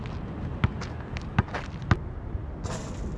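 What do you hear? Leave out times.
A basketball is dribbled on an asphalt court.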